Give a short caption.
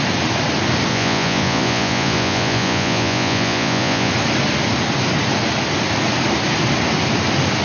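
Creek water rushing and splashing down small cascades over layered rock ledges: a steady, unbroken rush of white water.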